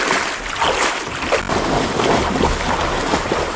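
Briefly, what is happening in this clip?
Kayak paddle strokes splashing in the water. In between, footsteps wade and splash through shallow river water as the kayak is dragged upstream.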